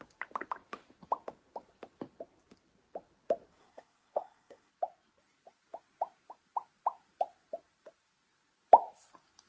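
Bubbles of a silicone pop-it fidget toy pressed in one after another with the fingertips: a string of short, soft pops, each dipping slightly in pitch, at about two to three a second, with one louder pop near the end.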